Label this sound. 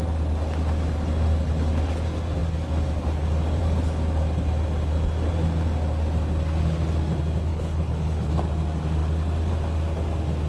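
boat engine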